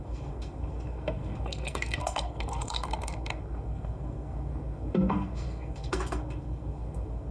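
Clinks and taps of a stainless steel canning funnel and glass jars being handled while jam is poured, a quick cluster of them about two seconds in, then a heavier knock about five seconds in and one more tap after it.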